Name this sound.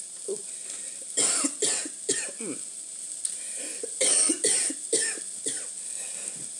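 cough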